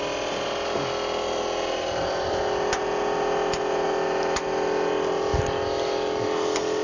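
Car's electric blower fan motor running with a steady hum, with a few clicks along the way, until it cuts off abruptly near the end when its switch is found. It came on by itself when the battery was connected and would not turn off.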